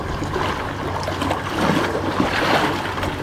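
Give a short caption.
Small sea waves washing and splashing against a stony shore, swelling and easing in turn.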